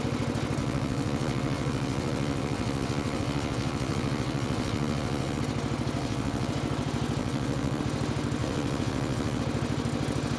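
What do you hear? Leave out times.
Engine-driven homemade circular saw bench running steadily.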